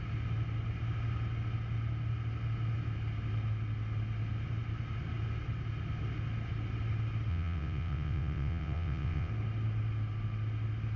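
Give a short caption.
Tecnam P92 light aircraft's engine and propeller droning steadily in flight, heard inside the cockpit, a constant low hum under an even rush of noise.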